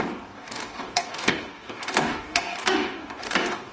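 Half-inch-drive socket ratchet turning an engine-mount nut off its stud, worked back and forth in quick repeated strokes, about two a second, each with the pawl's rapid clicking.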